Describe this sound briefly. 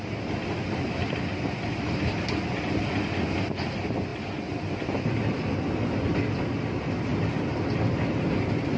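Parcel express train running at speed, heard from aboard at its rear: a steady rumble of wheels on the rails with the clickety-clack of wheels over rail joints.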